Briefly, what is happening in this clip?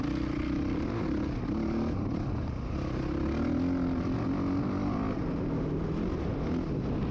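Dirt bike engine running under load on a trail ride, its pitch continually rising and falling with throttle and gear changes.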